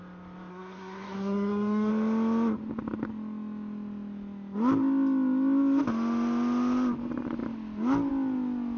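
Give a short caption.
Audi R8's 5.2-litre V10 at full throttle, revving up in several runs with quick upshifts, the pitch dropping at each shift and between runs.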